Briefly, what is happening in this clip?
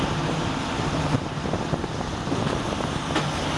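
Class 55 Deltic diesel locomotive's engines working hard as the train pulls away, heard through an open carriage window.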